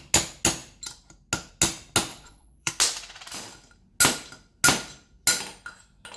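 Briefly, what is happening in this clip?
Hammer blows on a Ducati 900SS cylinder head, knocking out a cam bearing: many sharp metallic taps with a ringing tone.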